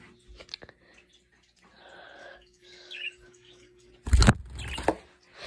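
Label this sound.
budgerigar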